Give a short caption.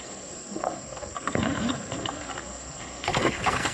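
Steady high-pitched chorus of insects, unbroken throughout, with a few short bursts of rustling and knocking.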